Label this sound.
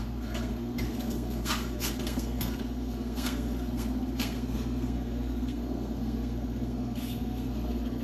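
clicks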